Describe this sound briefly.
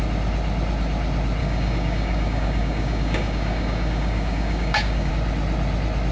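Komatsu excavator's diesel engine idling steadily.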